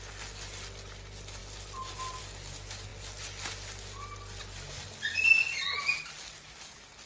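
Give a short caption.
Short high chirps and squeaks: a few faint ones.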